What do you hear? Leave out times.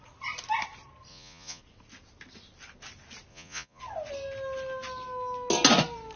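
An animal's drawn-out whining howls.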